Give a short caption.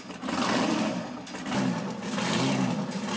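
Detroit Diesel 6V71 two-stroke V6 diesel in a 1967 GMC truck running loudly.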